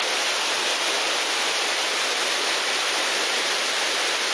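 A steady, even hiss with nothing else over it.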